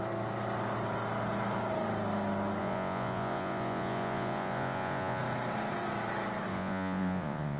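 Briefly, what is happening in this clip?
Michigan 175-A wheel loader's diesel engine running as the machine works, its speed rising and falling.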